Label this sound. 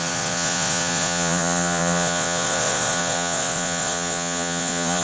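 chamfering machine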